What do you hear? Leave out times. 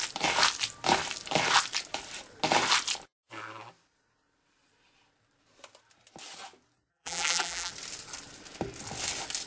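A bare hand squeezing and kneading raw pork filling with shredded ginger, onion and bamboo shoot in a bowl.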